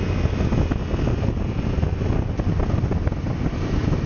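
Wind rushing and buffeting over the microphone of a Yamaha Ténéré 700 riding at around 60 to 75 km/h, with the motorcycle's parallel-twin engine beneath the wind noise.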